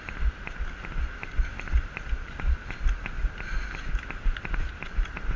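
Running footfalls in an even rhythm, about two and a half thumps a second, each with a light click, over a faint steady high tone.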